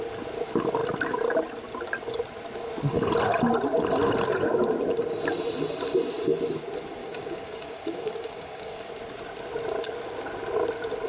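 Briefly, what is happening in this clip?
Underwater sound of a scuba diver breathing through a regulator.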